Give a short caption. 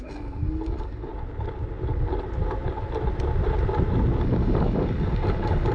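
Scooter ride over road: a steady rumble and rush of noise with a steady hum running through it. It is lower and uneven.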